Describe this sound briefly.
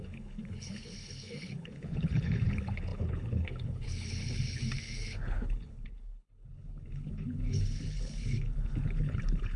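Scuba diver breathing through a regulator underwater.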